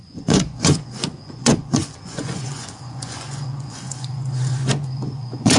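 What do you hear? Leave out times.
A metal ruler tapping and scraping against the window glass and weatherstrip as it is worked down inside a Mazda Tribute's rear door to reach the latch mechanism: a series of sharp clicks.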